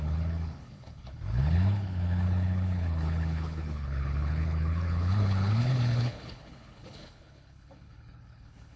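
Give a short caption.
4x4 off-road vehicle engines revving up and down, the pitch rising and falling with the throttle.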